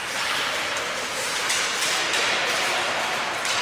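Spectators at a youth game talking and shouting all at once, a dense crowd hubbub with a few short knocks in it.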